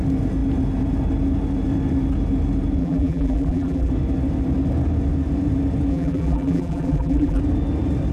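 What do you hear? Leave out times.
Locomotive heard from inside its cab while running along the line: a steady running drone with a strong low hum over wheel and track rumble.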